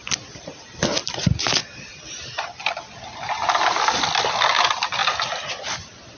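Plastic toy mail truck being handled: a few sharp clicks and knocks, then a longer rattling scrape that stops near the end.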